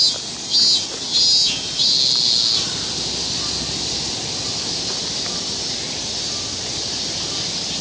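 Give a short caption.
Cicadas calling in summer trees: a steady high-pitched drone.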